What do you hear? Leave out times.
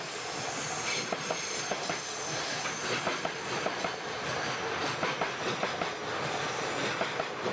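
JR Freight container wagons rolling past close by: a continuous clatter of wheels over rail joints, with a high wheel squeal that comes and goes.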